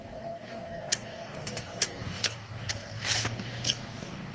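Sounds of eating rice and fish curry by hand from steel bowls: scattered small clicks and taps, with a short rustle about three seconds in.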